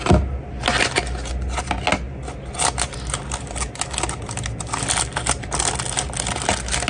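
Clear plastic packaging crackling and clicking as a die-cast model car is slid out of its plastic sleeve and lifted from its plastic tray: scattered sharp clicks, a few of them louder.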